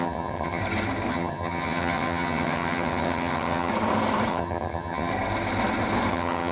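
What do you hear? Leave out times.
Small electric motor driving an improvised pen lathe while a hand-held turning tool cuts a spinning walnut blank.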